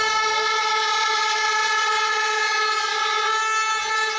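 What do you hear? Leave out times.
A steady, unbroken horn-like tone with a stack of overtones, holding one pitch throughout.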